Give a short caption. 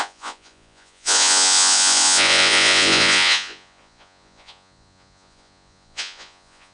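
Stanley Fatmax cordless drill drilling out rivets in a plastic heater housing.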